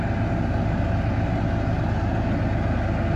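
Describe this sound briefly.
Diesel engine of an SDLG RS8200 single-drum road roller running steadily under work.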